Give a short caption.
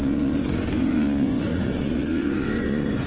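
2022 KTM 300 XC TPI's fuel-injected 300 cc two-stroke single-cylinder engine being ridden hard through sand, its pitch rising and falling again and again with the throttle, over steady wind noise on the microphone.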